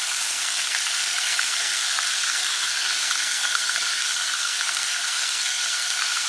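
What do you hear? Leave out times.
Whole seasoned tilapia frying in a pan of hot oil.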